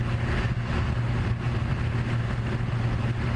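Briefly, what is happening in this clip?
An engine running steadily at a constant speed under a continuous rushing noise, heard from aboard the moving vehicle or boat it drives.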